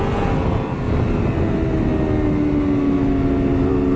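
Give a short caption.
2009 Kawasaki ZX-6R's 599 cc inline-four at high revs on track, over a steady rush of wind.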